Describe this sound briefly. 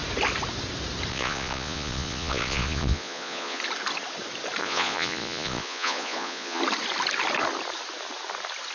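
Shallow seawater lapping and splashing in small, irregular splashes.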